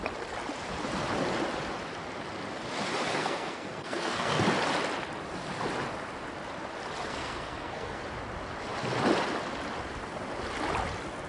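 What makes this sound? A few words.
ocean surf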